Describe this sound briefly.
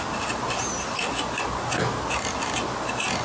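Hand carving gouge cutting grooves in walnut, faint. It makes small clicks and scrapes as chips come away.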